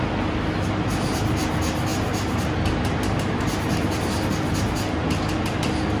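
Rasp grater (Microplane) scraping zest off a citrus fruit: repeated light rasping strokes, faint over a steady low hum.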